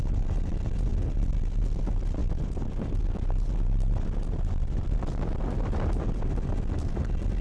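Strong wind buffeting the camera's microphone: a loud, low, irregular rumble.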